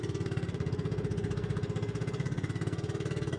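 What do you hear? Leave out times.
The small inboard engine of a motorized outrigger boat running steadily under way, loud and close, with a rapid, even beat and slight rises and falls in pitch.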